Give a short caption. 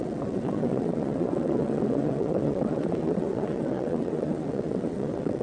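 Racetrack sound during a harness-race post parade: hoofbeats of harness horses on the track under a steady hubbub of crowd noise.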